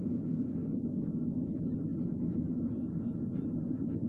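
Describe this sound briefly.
Steady low rumble of a car on the move: road and engine noise, unbroken throughout.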